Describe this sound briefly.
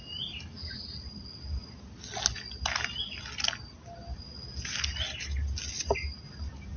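Riverside ambience.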